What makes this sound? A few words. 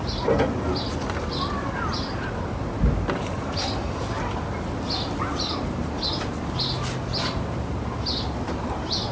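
bird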